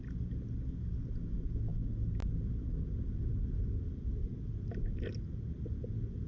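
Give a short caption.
Muffled underwater rumble of ditch water heard through an underwater camera's housing.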